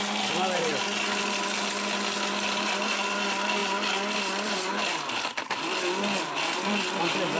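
Orpat mixer grinder's motor running at full speed with a steady hum and high hiss, grinding pieces of brick to powder in its stainless steel jar. The sound dips briefly about five seconds in.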